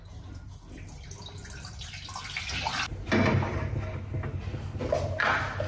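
Milk poured from a plastic packet into a steel pan, then two sharp metal clanks with a short ring, about three and five seconds in, as a small steel saucepan is set down and handled on a gas stove's grate.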